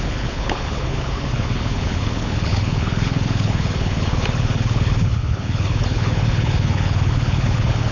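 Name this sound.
vehicle engine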